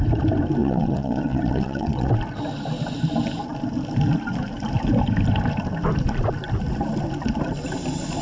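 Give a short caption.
Scuba diver breathing through a regulator, heard underwater: exhaled bubbles gurgling and bubbling throughout.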